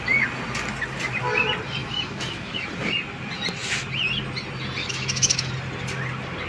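A group of caged lovebirds chirping: many short, shrill, arching calls, busiest about five seconds in, over a steady low hum.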